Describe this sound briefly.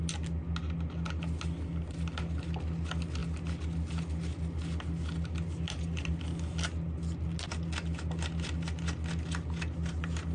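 Precision screwdriver turning small screws out of a 2013 Mac Pro board assembly: many irregular light clicks and ticks of the metal bit and screws, over a steady low hum.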